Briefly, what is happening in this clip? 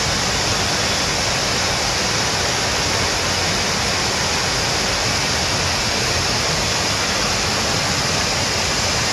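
Steady, even hiss that never changes and has no distinct events in it.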